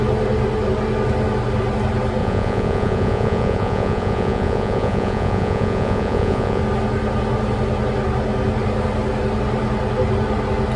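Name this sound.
mechanical hum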